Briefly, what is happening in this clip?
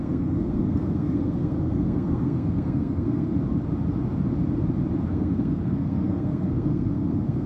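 Steady cabin noise of a jet airliner in flight: engine and airflow sound heard through the fuselage, an even, low-heavy rush that does not change.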